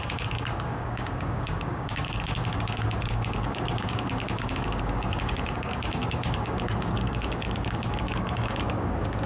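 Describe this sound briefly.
Steady fast typing on a mechanical keyboard with lubed Tribosys 3204 switches, a carbon half plate and stabilizers lubed with Super Lube: a continuous stream of key clacks with a few short pauses.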